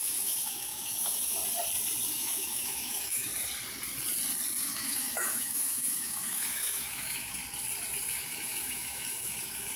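Skin-on chicken pieces sizzling in a nonstick electric skillet, frying in the fat rendered from their own skin with no oil added: a steady frying hiss.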